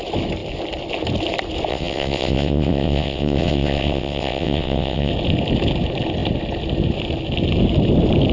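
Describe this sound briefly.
Mountain bike rolling over a stony dirt track: a continuous rumble of tyres on gravel, mixed with the rattle of the bike over bumps and wind on the microphone.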